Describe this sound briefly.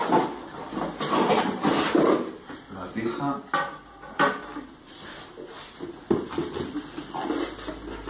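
Cardboard box being opened and handled: flaps rustling and scraping, with irregular knocks and clatter as bicycle parts are taken out and set down on a table.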